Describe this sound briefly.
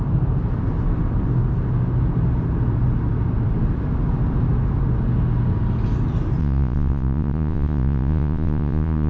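Steady low rumble of tyre, road and engine noise from a 2024 Audi A3 Sportback 1.5 TFSI, a turbocharged four-cylinder petrol, cruising on the motorway at an even speed.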